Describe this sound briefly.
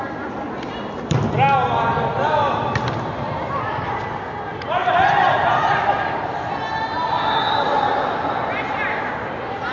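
Voices calling out across an indoor soccer field, with a few sharp knocks.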